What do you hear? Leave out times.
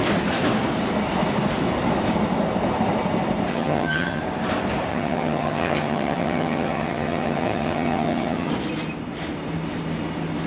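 A freight train's container wagons roll past.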